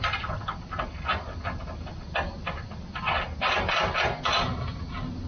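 Hand tools clicking and ticking on metal in a run of irregular light clicks, with a louder cluster about four seconds in.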